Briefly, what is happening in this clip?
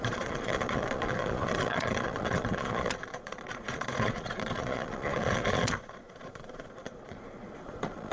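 Plastic Rubik's Cube pieces clicking and rattling as they are pressed and slid back into a partly rebuilt older-model cube.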